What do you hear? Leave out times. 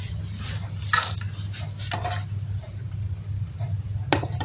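Handling noise from a small homemade power-adapter board and its wires.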